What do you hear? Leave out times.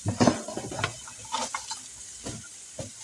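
Handfuls of chopped raw cabbage rustling and crackling as they are scooped off a wooden cutting board and dropped into a stainless steel pot.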